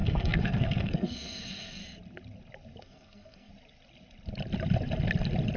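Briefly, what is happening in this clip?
Scuba diver breathing through a regulator underwater.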